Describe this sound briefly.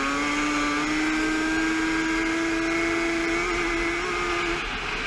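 Yamaha Banshee quad's twin-cylinder two-stroke engine racing flat track at high revs, the pitch slowly climbing down the straights.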